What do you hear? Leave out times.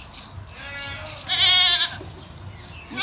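Goats bleating in a pen.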